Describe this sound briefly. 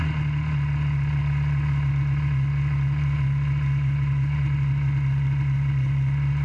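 Junior dragster's single-cylinder engine idling steadily, heard close up from the car.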